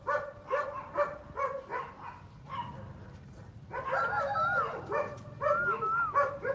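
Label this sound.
dog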